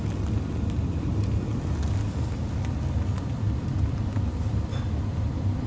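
Gas furnace blower fan running steadily with a low rumble, kept on because the heat exchanger is still hot after the burner was lit and the system shut down.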